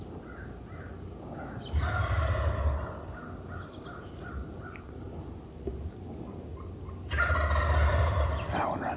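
A Merriam's wild turkey gobbler gobbling twice, each a rattling gobble about a second long, about 1.5 seconds in and again near the end.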